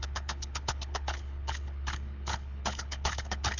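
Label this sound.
computer keyboard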